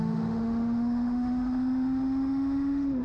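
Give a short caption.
Motorcycle engine at high revs on a race track, its pitch rising and falling in long slow sweeps with a few abrupt steps as gears change, over wind rushing on the bike-mounted camera's microphone.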